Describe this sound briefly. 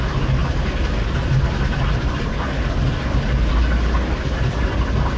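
A thin stream of water pouring from a spout onto a small wooden waterwheel in a rock-wall fountain, splashing steadily over a low, uneven rumble.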